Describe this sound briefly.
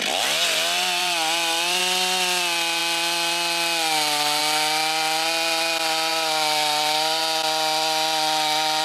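Stihl MS 500i fuel-injected two-stroke chainsaw at full throttle, cutting deep into a large jarrah hardwood log.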